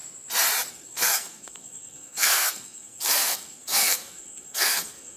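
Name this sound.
aerosol can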